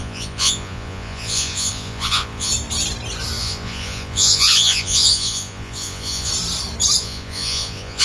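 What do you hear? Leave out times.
Lorikeets screeching: shrill, high-pitched calls in repeated short bursts.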